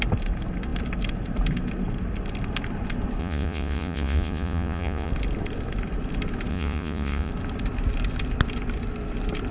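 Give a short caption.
Underwater ambience.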